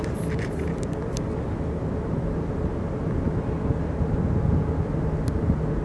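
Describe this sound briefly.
Steady low rumble of a ship's engine with a faint constant hum.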